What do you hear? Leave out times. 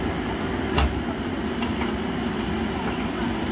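Mahindra SX backhoe loader's diesel engine running steadily under load while the backhoe arm digs and lifts a bucket of soil.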